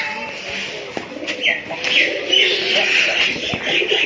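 Pigeons cooing steadily, with a few short, higher bird chirps about midway through.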